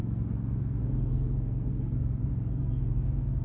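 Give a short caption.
A steady low hum with no breaks, strongest at a low pitch, a constant background drone.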